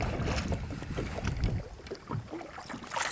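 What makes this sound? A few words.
wind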